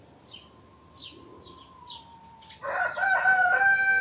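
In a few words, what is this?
rooster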